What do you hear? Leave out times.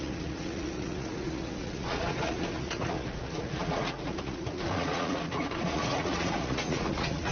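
Heavy diesel machine engine running steadily.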